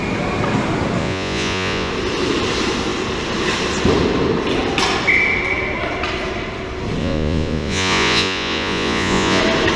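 Ice hockey play on an indoor rink: skate blades scraping the ice, with sticks and puck knocking a few times and players calling out. A brief steady high tone sounds about four and a half seconds in.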